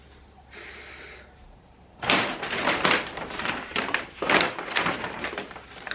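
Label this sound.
paper bag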